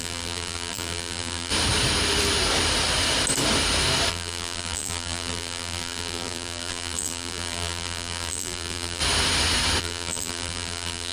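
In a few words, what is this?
computer mouse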